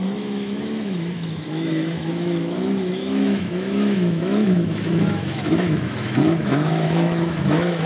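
Tuff truck engine revving hard, its pitch climbing and dropping again and again as the truck works the off-road course. The sound cuts off abruptly near the end.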